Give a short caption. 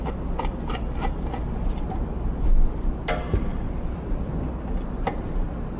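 Ratchet wrench clicking in quick, even ticks as the pump's coupling guard screws are driven down to a set torque.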